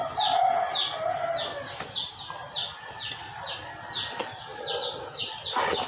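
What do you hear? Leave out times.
Fowl calling.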